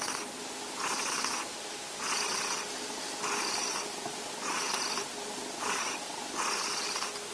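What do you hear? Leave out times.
Tabby cat purring steadily and softly.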